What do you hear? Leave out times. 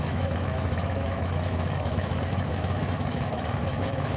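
Drag-race car engines running loudly at the starting line.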